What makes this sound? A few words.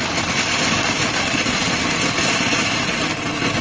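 firework fountain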